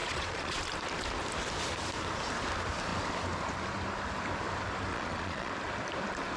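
Steady rush of a shallow trout stream flowing and rippling around the wading angler, with a few faint small clicks.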